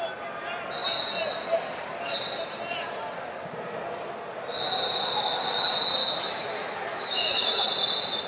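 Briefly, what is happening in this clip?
Busy wrestling-hall din: coaches and spectators talking and calling out, with repeated high squeaks of wrestling shoes on the mats.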